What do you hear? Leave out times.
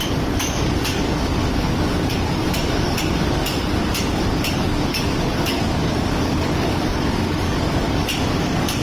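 Steady machinery noise of a ship's engine room.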